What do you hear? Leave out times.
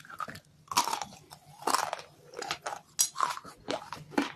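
Chunks of dry clay dipped in a thick white paste being bitten and chewed close to the microphone.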